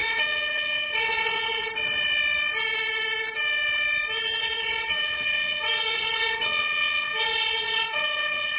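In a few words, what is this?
fire engine siren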